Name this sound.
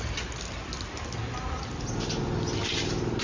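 footsteps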